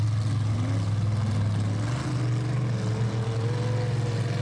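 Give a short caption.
Chevy pickup truck engine revving while the truck churns through a mud bog, its tires throwing mud and water.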